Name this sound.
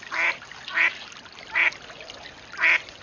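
duck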